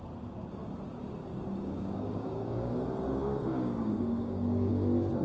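A motor vehicle's engine or drive getting louder, its pitch rising, dipping and rising again as it speeds up, over a steady low rumble.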